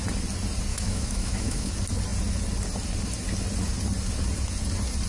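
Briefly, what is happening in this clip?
Wood fire burning in a brick hearth.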